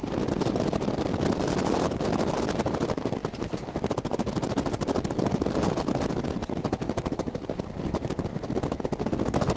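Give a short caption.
Rumbling road and wind noise from a moving vehicle, with wind buffeting the microphone in an uneven, choppy rush.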